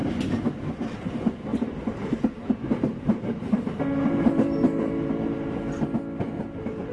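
Commuter train running, a steady rumble with a rhythmic clatter of wheels over rail joints. About halfway through, held keyboard notes come in over it.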